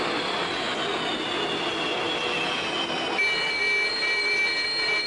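Fighter jet engines running on a carrier deck: a steady rush with a high turbine whine that slides slowly down in pitch. About three seconds in, it changes abruptly to a set of steady high whines.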